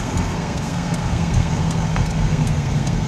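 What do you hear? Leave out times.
Car cabin noise while driving and slowing down: steady engine and road rumble.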